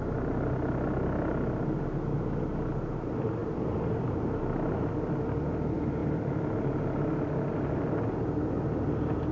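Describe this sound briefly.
Diesel engine of a Renault Magnum tractor unit running, heard from inside its cab as the truck pulls slowly away, a steady low rumble.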